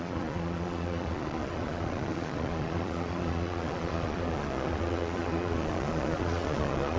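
Steady background din with a low hum that comes and goes, and indistinct voices.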